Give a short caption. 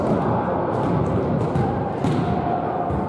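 Volleyballs being struck by hands and bouncing on the hall floor, many irregular slaps and thuds, over a background of voices in the sports hall.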